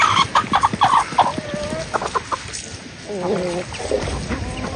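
Chickens clucking faintly: a quick run of short clucks, then a few longer calls.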